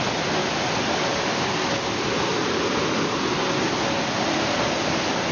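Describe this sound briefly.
Rushing water of fast river rapids over rocks, a loud, steady wash of noise.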